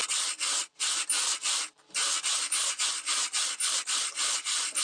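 Brother knitting machine carriage run back and forth across the needle bed, knitting plain rows: a rapid series of short rasping swishes, about five a second, with two brief breaks, stopping just before the end.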